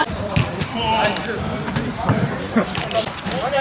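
A futsal ball being kicked on an artificial-turf court: two sharp thuds, about half a second in and again just past two seconds, with players calling out faintly.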